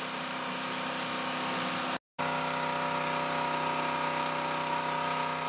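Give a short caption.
Hyundai HYW2500P petrol pressure washer running steadily, its engine hum under the hiss of a turbo-nozzle water jet spraying onto car bodywork.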